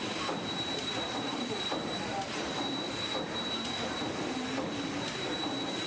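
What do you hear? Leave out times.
Paddle steamer Waverley's three-cylinder triple-expansion steam engine running under way: a loud, steady mechanical clatter with a regular knocking, and a thin high whine held through most of it.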